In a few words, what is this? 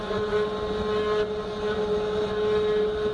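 CNC router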